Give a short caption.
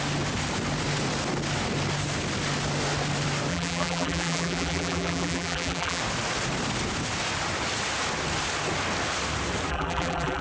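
Motorboat engine running with a steady hum, under heavy wind noise on the microphone and splashing water.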